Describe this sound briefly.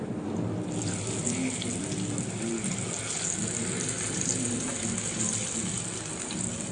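Batter-coated green chillies deep-frying in hot oil in a kadai.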